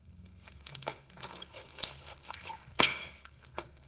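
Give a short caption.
Pink slime with beads and glitter mixed in, squished and pressed by hand.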